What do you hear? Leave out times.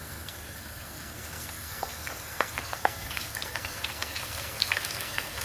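Eggplant slices frying in hot oil in a pan.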